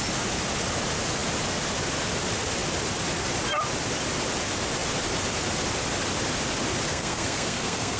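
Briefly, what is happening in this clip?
Waterfall: a woodland brook's cascade pouring over boulders and logs into a rocky gorge, a loud, steady rush of water.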